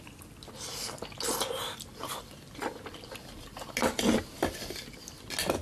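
Mouth sounds of someone chewing raw oyster. A few sharp clicks about two-thirds of the way through come from oyster shells being handled on the platter.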